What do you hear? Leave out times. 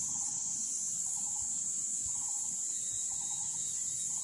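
Insects trilling in a steady, high-pitched drone.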